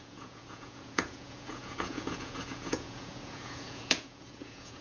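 Wooden toothpick scraping solvent-softened adhesive off a camera's metal base plate, a scratchy rasp broken by a few sharp clicks of the pick against the metal, the loudest about four seconds in.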